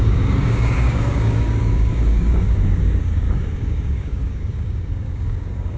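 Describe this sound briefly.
Honda Silver Wing 400 maxi scooter's parallel-twin engine running on the move, recorded onboard.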